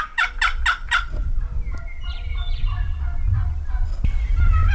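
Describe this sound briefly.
Turkey yelping: a short run of about seven quick raspy yelps.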